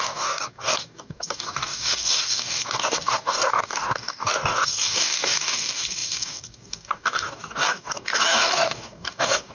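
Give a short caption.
Unpacking a boxed ornament by hand: a cardboard box, its clear plastic clamshell insert and tissue paper crinkling, rustling and clicking.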